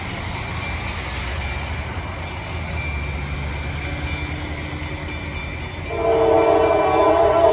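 Low, steady rumble of an approaching freight train, still out of sight. About six seconds in, the locomotive's air horn starts sounding a loud, steady multi-note chord.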